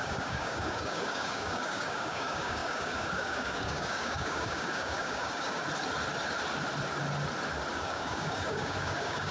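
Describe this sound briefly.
Steady rush of a fast-flowing river.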